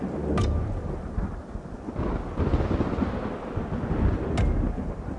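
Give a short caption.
Thunderstorm: rolling thunder rumbling over heavy rain.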